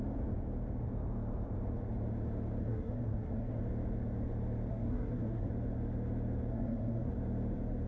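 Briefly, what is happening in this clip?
Benelli TRK 502 X motorcycle's parallel-twin engine running steadily at low revs in a high gear, with wind and road noise.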